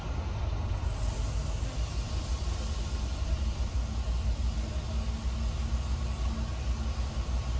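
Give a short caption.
Double-decker tour bus driving along a city street: a steady low engine and road rumble.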